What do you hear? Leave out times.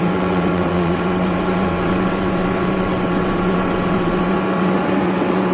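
Diesel engines and hydraulics of a line of shear-wave seismic vibrator trucks running, a loud steady drone with a strong low hum.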